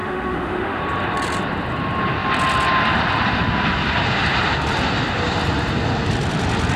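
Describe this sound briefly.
Airbus A340-600's four Rolls-Royce Trent 556 turbofan engines during landing and roll-out: steady jet engine noise with a thin whine that slowly falls in pitch.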